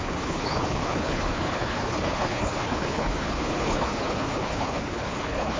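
Steady loud rushing background noise with no clear single source, with a few faint short high chirps.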